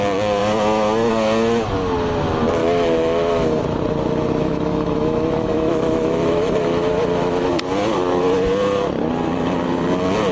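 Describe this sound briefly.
Dirt bike engine heard on board while riding a trail, its pitch rising and falling constantly as the throttle opens and closes.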